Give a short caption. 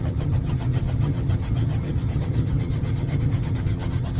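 Hot oil sizzling steadily as panko-breaded food deep-fries: a dense, even crackle over a low hum.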